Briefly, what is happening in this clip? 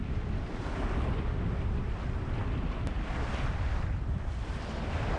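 Strong wind buffeting the microphone with a heavy, continuous rumble, over water rushing and splashing along the hull of a sailboat under way in choppy water.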